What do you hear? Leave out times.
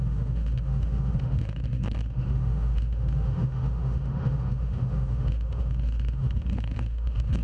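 Steady wind rumble on a bicycle-mounted action camera's microphone at racing speed, mixed with tyre noise on asphalt.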